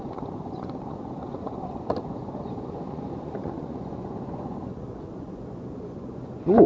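Steady outdoor background noise with a single small click, then a short loud burst of a person's voice near the end.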